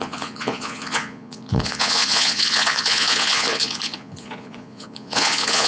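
Plastic trading-card pack wrapper crinkling and crackling as it is torn open. There is a soft thump about one and a half seconds in, then a long stretch of crinkling and a shorter burst a little over four and a half seconds in.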